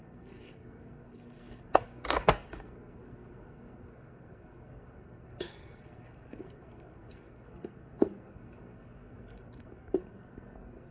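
Kitchen utensils knocking and clinking while fruit is cut: a quick cluster of three knocks about two seconds in, then single knocks every couple of seconds, over a faint steady hum.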